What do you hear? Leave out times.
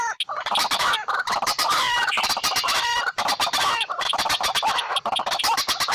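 Bird-lure recording of white-breasted waterhen and slaty-breasted rail calls.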